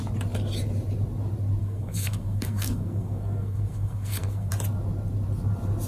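Small oracle cards being flipped by hand one at a time, making soft papery slides and snaps of card stock several times over a few seconds, over a steady low hum.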